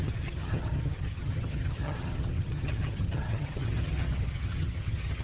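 Wind noise on the microphone over the rumble of a Canyon Grizl gravel bike's tyres rolling on a leaf-covered forest track, with scattered small knocks and rattles as the bike jolts over bumps.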